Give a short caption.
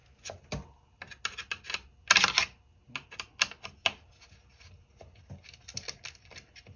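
Irregular small clicks and scrapes of a screwdriver turning out screws from a plastic space-heater base, with the power cord rubbing as it is handled.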